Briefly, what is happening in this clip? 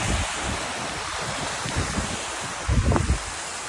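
Steady rush of a tall waterfall, with wind buffeting the microphone in low surges.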